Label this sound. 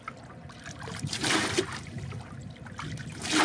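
pouring water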